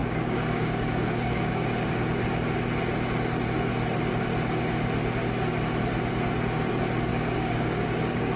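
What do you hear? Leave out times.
Electric fireplace's fan and flame-effect motor running: a faint, steady hum and whir with an even hiss, unchanging throughout.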